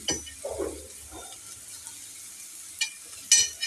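Chopped onions sizzling softly in hot oil on a flat iron tawa, with a few short sharp knocks about three seconds in.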